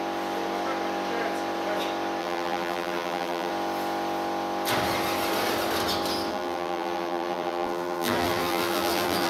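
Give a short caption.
An engine running steadily with a constant-pitched drone. A hissier noise drops out and cuts back in several times.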